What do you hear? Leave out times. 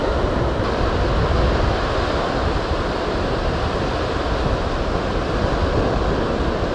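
Steady ocean surf washing on the beach, with wind rumbling on the microphone.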